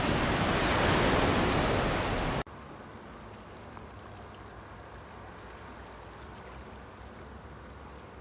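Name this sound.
ocean waves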